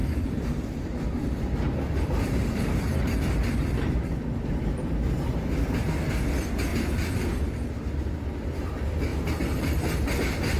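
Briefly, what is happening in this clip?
Freight cars of a CSX mixed freight train rolling past: a steady rumble of steel wheels on rail, with the clickety-clack of wheels passing over rail joints.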